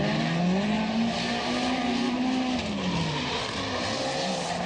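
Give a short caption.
Two drift cars sliding in tandem: their engines rev up and down over and over as the drivers work the throttle, over the steady screech of spinning tyres.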